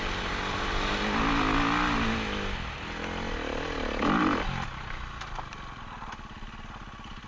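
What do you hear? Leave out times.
Dirt bike engine heard from the rider's helmet camera.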